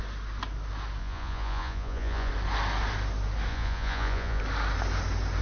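Household iron pushed along a strip of cotton fabric on a padded pressing board: a soft swishing that swells and fades about once a second, over a steady low hum.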